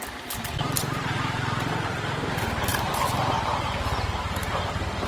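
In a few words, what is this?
knife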